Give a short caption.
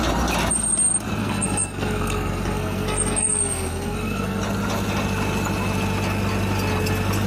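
Komatsu D31PX bulldozer's diesel engine running steadily, a low drone whose pitch and level shift a few times as it works.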